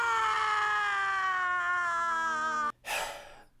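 A woman's long, anguished scream from a TV drama clip: one held cry, slowly falling in pitch, that cuts off abruptly about three seconds in. A short rush of breathy noise follows.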